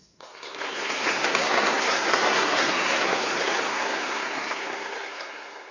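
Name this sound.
audience applause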